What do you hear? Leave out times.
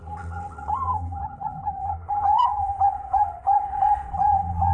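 Bangkok-bred zebra dove (perkutut) cooing in rapid strings of short notes.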